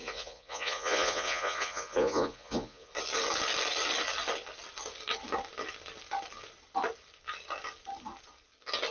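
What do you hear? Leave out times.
Chopped onion and curry leaves sizzling and crackling in hot oil with spluttering mustard seeds in a pressure cooker, being stirred.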